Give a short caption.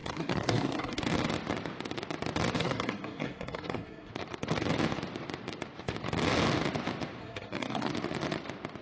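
Professional fireworks display: aerial shells and low-level effects bursting over one another in a continuous barrage, with no break.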